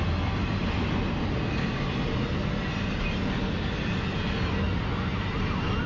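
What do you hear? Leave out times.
Cars of a double-stack intermodal freight train rolling past at speed: a loud, steady rumble of steel wheels on rail.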